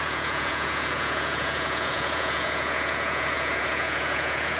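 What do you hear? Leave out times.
Al Ghazi tractor's diesel engine running steadily, driving a generator and a water pump through its shaft and belt pulley.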